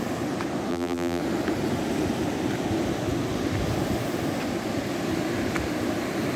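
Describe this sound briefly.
Steady rush of ocean surf breaking on a rocky shore, with wind on the microphone.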